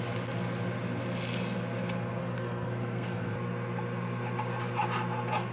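Chef's knife slicing through a thin egg sheet on a plastic cutting board, with soft scraping and two short clicks of the blade meeting the board near the end, over a steady low hum.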